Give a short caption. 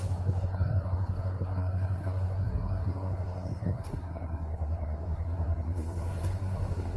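Diesel freight locomotive passing slowly at close range, its engine running with a steady low throb.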